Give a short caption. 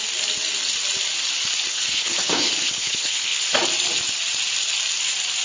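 Seer fish (vanjaram) steaks in masala coating shallow-frying in oil on a tawa, sizzling steadily.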